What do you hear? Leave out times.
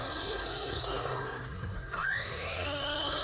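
RC car's motor and drivetrain whining, heard from on board.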